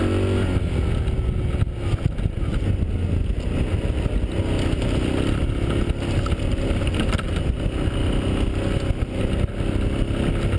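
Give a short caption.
Yamaha Grizzly 550 quad's single-cylinder engine running under way, heard close from a camera mounted on the quad, its pitch rising and falling repeatedly with the throttle. Gravel and stones clatter under the tyres.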